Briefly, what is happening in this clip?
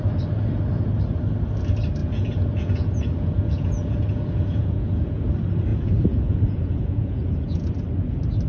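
Double-stack intermodal freight train rolling slowly past: a steady low rumble of wheels and cars on the rails.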